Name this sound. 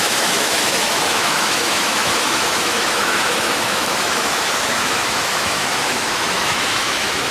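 running water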